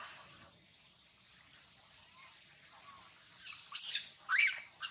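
Steady high-pitched chorus of insects, crickets or cicadas, in the forest. About four seconds in, two short, loud, high-pitched animal calls that sweep in pitch cut across it, a second apart.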